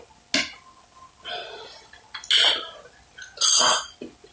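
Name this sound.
sigh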